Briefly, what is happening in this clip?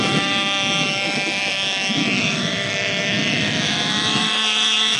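Cox Babe Bee .049 (0.8 cc) two-stroke glow engine running flat out in a model plane in flight.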